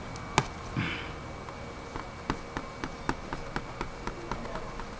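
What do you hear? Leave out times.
Edge of a metal scraper tapped repeatedly into cooling sugar on a galvanized metal sheet as ridges are pressed into a sugar-painted fish's fins.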